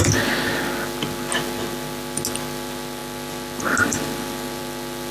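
A few faint, scattered clicks of a computer mouse and keyboard, over a low steady hum.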